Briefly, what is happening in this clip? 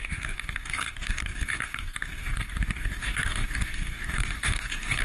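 Mountain bike ridden over a rocky trail, heard through a handlebar-mounted camera: continuous irregular rattling and knocking of the bike over stones, with tyre and wind noise.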